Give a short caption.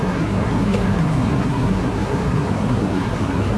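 Steady low rumble of outdoor background noise.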